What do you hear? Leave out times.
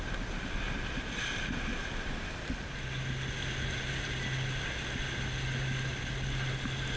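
Wind and water noise aboard a sailboat under way.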